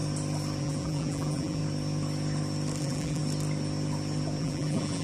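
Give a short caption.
Aquarium filter pump running: a steady electrical hum with water trickling, and a steady high-pitched whine.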